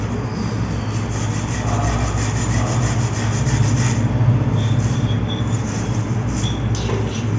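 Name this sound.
scrubbing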